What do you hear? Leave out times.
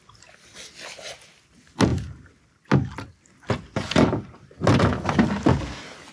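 Hollow thunks and knocks of a paddle and gear bag against a sea kayak's hull and deck.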